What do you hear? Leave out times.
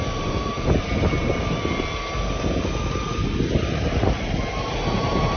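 Electric skateboard's dual 1200 W motors whining at a steady high pitch that sags and climbs a little with speed, over the rumble of urethane street wheels rolling on rough asphalt and a few knocks as they cross cracks. The motor whine is loud.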